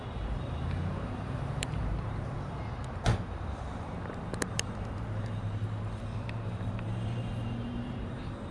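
A car engine runs at low speed close by, a steady low rumble. A sharp click comes about three seconds in, with a couple of fainter ticks just after.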